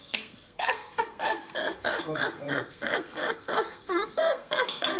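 People's voices talking and laughing in quick short bursts.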